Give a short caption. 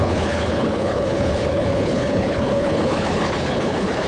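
Freight train passing close by: loaded cars rolling past with a rhythmic clickety-clack of wheels over rail joints, and a steady whine underneath.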